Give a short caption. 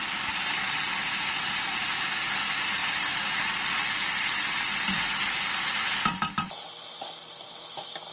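Shrimp and spaghetti sizzling in a frying pan, with a few sharp knocks.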